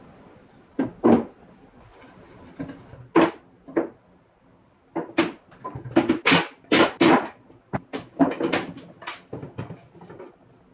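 Plywood pieces knocking together and being set down on a wooden workbench: scattered short wooden clacks, with a quick run of several knocks around the middle.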